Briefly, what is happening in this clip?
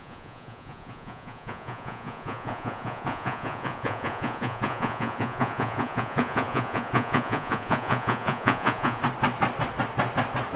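Steam locomotive No. 142 blowing its whistle, several notes at once, in long blasts over the noise of its working exhaust.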